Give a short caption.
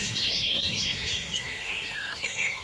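Dawn chorus: many songbirds singing and calling at once.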